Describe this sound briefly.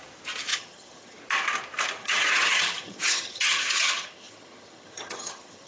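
Hard plastic parts of a 3D-printed filament spool holder being handled and fitted into a coil of filament, making clicking, clattering and rattling in irregular bursts with quieter spells between.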